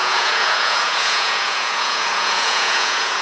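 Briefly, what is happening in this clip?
Bombardier Challenger 604 business jet arriving, its twin General Electric CF34 turbofans running loud and steady: a broad jet roar with a low steady hum and a high fan whine.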